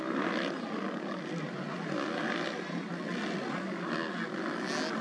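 Several motocross motorcycle engines racing together, a dense overlapping engine noise whose pitches rise and fall as the riders rev up and back off.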